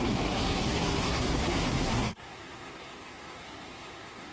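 Loud, steady rush of whitewater on an artificial canoe slalom course, with a heavy low rumble. About two seconds in it cuts off abruptly to a much quieter, even rush of water.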